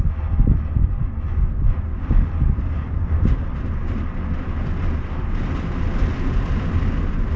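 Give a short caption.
Enclosed gondola cabin running along its haul rope: a steady low rumble with occasional knocks.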